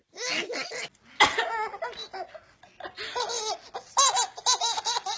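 Babies laughing in quick repeated bursts of giggles, with a sharp click about one and a half seconds in.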